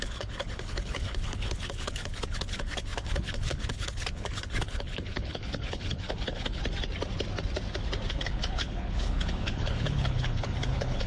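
Rapid, regular scraping and clinking inside a stainless steel mug, about six strokes a second, as its contents are worked by hand for an aloe vera drink. Steady traffic engine hum underneath.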